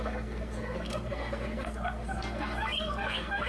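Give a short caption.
Baby guinea pigs squeaking.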